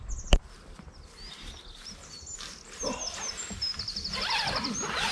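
Small songbirds chirping, with a quick trill in the second half. A single sharp click comes less than half a second in, and there is soft rustling around the middle and near the end.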